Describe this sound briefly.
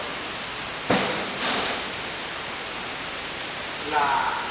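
Steady hiss of an old low-level speech recording during a pause in the talk.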